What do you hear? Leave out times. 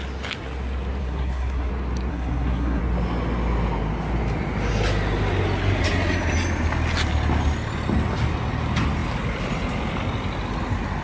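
A heavy motor vehicle's engine rumbling nearby.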